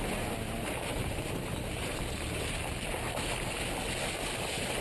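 Vehicle driving slowly over a rocky gravel riverbed: a low steady engine rumble with tyres crackling over loose stones, and wind buffeting the outside-mounted microphone.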